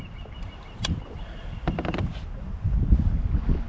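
Wind rumbling on the microphone in irregular gusts, with a few sharp clicks and knocks about one second and two seconds in.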